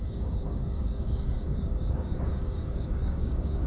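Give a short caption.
Crickets chirping over a low rumble that slowly grows louder: a train approaching in the distance.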